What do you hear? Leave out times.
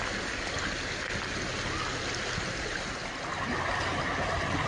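Running water of a stream, a steady rushing.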